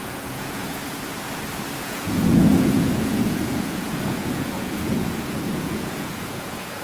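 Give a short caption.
Heavy rain pouring steadily.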